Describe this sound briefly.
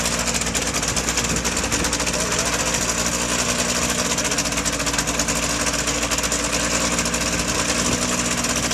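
Kitfox light aircraft's engine and propeller running steadily at low taxi power.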